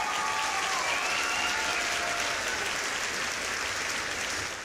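Large crowd applauding and cheering, with a few high calls rising above it in the first couple of seconds. It fades out near the end.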